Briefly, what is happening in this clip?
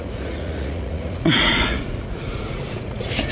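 Hands and shoes scraping and scuffing on rough rock during a climb.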